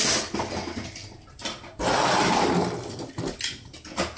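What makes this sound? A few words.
toy car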